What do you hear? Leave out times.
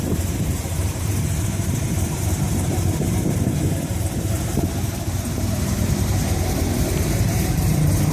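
A 2008 Chevrolet Silverado's 5.3L V8 idling steadily. The engine has an aftermarket EPS camshaft, PRC ported heads, long-tube headers and a Magnaflow muffler.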